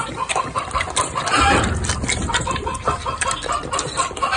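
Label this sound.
chicken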